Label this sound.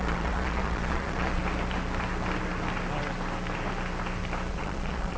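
applause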